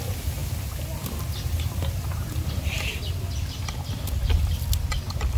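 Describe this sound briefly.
Macaques picking chopped food off a plastic plate and eating: faint scattered clicks and taps over a low steady rumble, with a few faint animal calls in the background.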